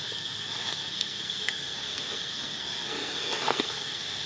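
Steady, high-pitched insect chorus from the forest. A couple of short clicks stand out about three and a half seconds in.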